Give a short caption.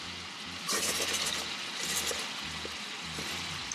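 Ground beef sizzling in a skillet with a steady hiss.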